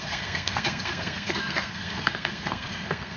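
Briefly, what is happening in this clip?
Small clicks and rustles of a toy remote control and its cardboard-and-plastic packaging being handled, over a steady low background hum.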